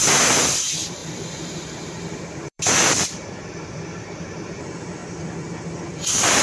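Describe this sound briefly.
Diesel shunting locomotive idling steadily while compressed air blows out from under its frame in repeated loud hisses.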